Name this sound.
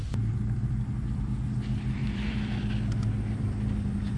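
hum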